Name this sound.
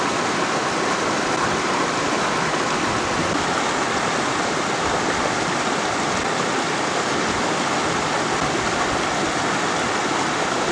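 stream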